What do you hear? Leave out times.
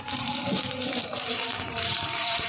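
Ginger paste and sliced onions sizzling in oil in a miniature iron kadai over an open wood fire, with a steady hiss and many small crackles and pops.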